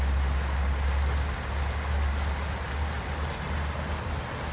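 Water jets of a multi-jet fountain splashing down into the basin: a steady rushing, rain-like hiss, with a steady low rumble underneath.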